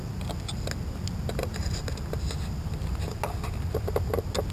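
Low steady rumble of wind on the microphone, with scattered light clicks and taps, the sharpest about three and a half and four and a half seconds in.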